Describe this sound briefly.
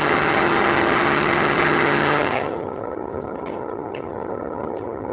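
Sewing machine running steadily, stitching free-motion embroidery on fabric stretched in a hoop.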